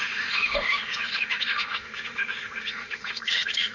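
A man chewing a bite of egg roll close to a clip-on microphone: soft, wet, crackly mouth sounds over a steady low hum, with one dull thump about three quarters of a second in.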